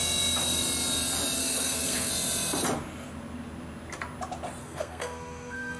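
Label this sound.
car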